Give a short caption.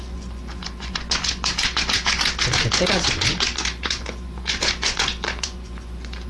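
Thin plastic seasoning packet crinkling and crackling in two quick spells as it is shaken to get it off a hand that it clings to.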